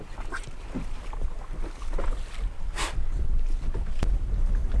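Strong wind buffeting the microphone aboard a small inflatable boat in choppy sea, with water splashing against the hull and a sharp click about four seconds in.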